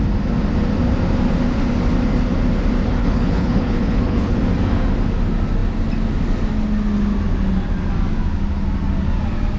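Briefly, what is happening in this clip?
A 2004 Gillig Advantage transit bus heard from inside the cabin while under way: the engine and drivetrain run with a steady whine over road rumble.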